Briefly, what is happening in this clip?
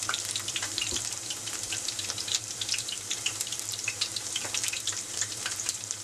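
Tempura frying in a pot of hot oil.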